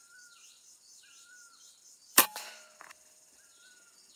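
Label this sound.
air rifle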